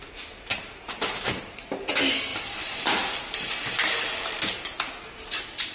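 A cardboard shipping box being cut and torn open by hand: a blade scraping through the packing tape, then cardboard flaps ripping and crackling, with irregular sharp clicks and taps.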